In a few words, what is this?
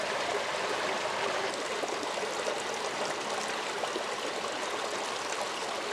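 stream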